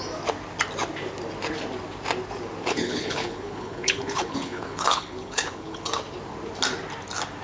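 Raw carrot sticks being bitten and chewed close to the microphone: a run of crisp crunches that comes thicker from about halfway through.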